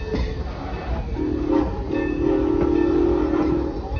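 Steam locomotive whistle blowing, heard from the coaches behind: a short blast about one and a half seconds in, then a long one, then another short one near the end, as a road crossing is passed. Under it the coaches rumble and click over the rails.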